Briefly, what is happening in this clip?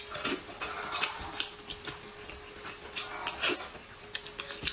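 Close-miked eating of braised fish in sauce: chewing and slurping mouth sounds, with frequent sharp clicks of wooden chopsticks against a ceramic bowl. A faint steady hum runs underneath.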